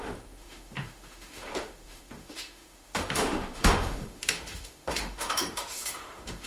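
A door being opened and shut amid knocks and household clatter, the loudest knock about three and a half seconds in.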